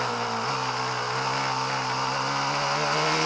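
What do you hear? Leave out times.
Small petrol engine of an off-road vehicle driving over rough grass, revving up and down with the throttle.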